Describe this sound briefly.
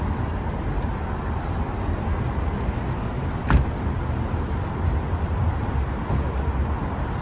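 City street traffic noise, a steady rumble of passing cars.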